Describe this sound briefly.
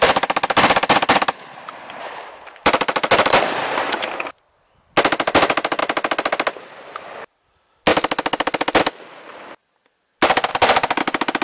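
M-16 with a 4.5-inch barrel chambered in .223 Wylde firing on full automatic.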